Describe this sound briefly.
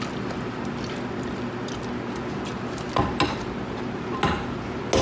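Kitchen handling sounds.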